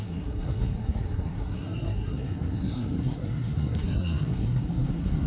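Steady low outdoor rumble with a few faint, short, high chirps over it.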